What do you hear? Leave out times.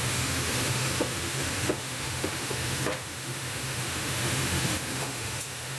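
Shredded bamboo shoots and chilies sizzling as they stir-fry in a wok over a steady low hum, with a few sharp clicks of the metal spatula now and then.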